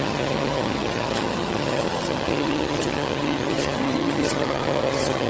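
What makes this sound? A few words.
nail file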